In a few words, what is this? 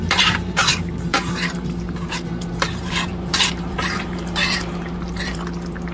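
simmering sauce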